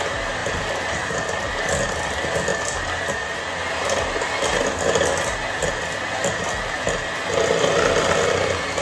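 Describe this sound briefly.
Handheld electric mixer beating butter, sugar and ground almonds in a stainless steel bowl.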